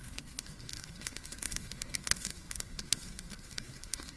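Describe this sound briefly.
Bonfire crackling steadily: a dense run of small pops and snaps over a low rush of burning.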